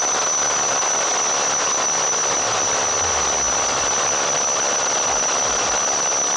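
Power drill with a core-cutting bit boring a hole through a wall, running steadily under load: loud grinding noise with a high, steady whine on top.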